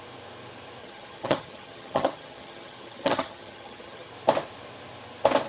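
Five knocks of a rubber mallet on a ceramic tile, unevenly spaced, each a quick double knock. The tapping spreads wet acrylic pour paint and brings up cells.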